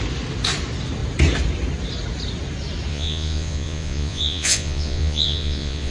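Outdoor ambience: a steady low rumble with a few short, high bird chirps in the second half. A thump about one and a half seconds in and a sharp click near the end stand out, and the sound cuts off abruptly just before the end.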